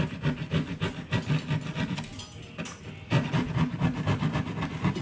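Drywall being cut and scraped at the edge of a round ceiling hole to trim its angle: rapid rasping strokes, with a pause of about a second halfway through.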